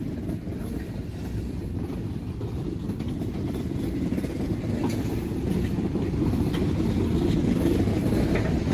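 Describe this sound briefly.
Freight cars rolling past on a curved track, a steady low rumble of wheels on rail that grows slowly louder.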